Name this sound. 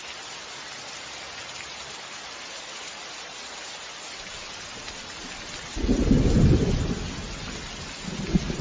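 thunderstorm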